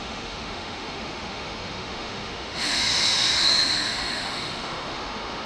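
Keikyu 1000-series electric train standing at the platform with a steady background hum; about two and a half seconds in, a loud hiss of compressed air bursts out and fades away over a couple of seconds.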